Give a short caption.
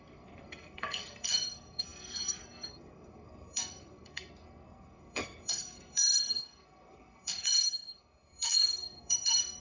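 A metal spoon clinking and clattering on a ceramic tile floor as an African grey parrot picks it up and knocks it down with its beak.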